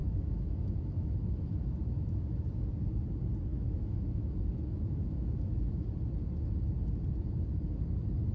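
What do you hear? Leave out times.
Steady low rumble of jet engines and rushing air inside the cabin of an Airbus A320-family airliner descending on approach to land.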